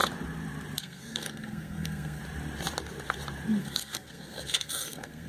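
Glossy paper catalogue pages being flipped and riffled by hand: a string of short crackles and rustles, busiest about two and a half to four and a half seconds in, over a low steady rumble.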